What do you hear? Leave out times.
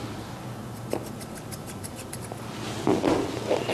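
Grooming shears snipping through a Shih Tzu puppy's coat in clusters of quick, light snips.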